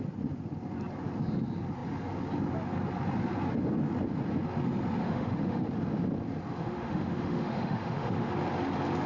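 A steady engine drone that grows slowly louder, over wind and open-air background noise.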